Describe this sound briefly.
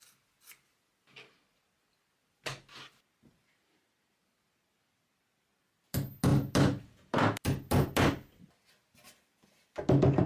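Dried rabbit skins and a wooden board being handled on a workbench: a few faint taps first.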